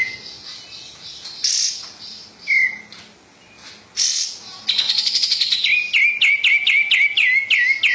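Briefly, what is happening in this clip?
A caged kapas tembak bulbul singing persistently.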